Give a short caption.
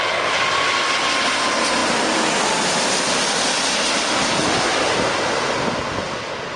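Airbus A340-600's four Rolls-Royce Trent 500 turbofans passing low overhead on final approach.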